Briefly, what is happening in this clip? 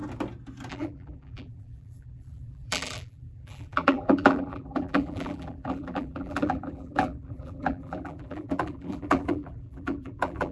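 Screwdriver backing bolts and small screws out of an iMac G3's plastic bottom case: irregular clicking, scraping and rattling of metal screws against plastic, with a few sharper clicks.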